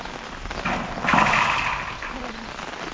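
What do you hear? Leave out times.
Steady rain falling.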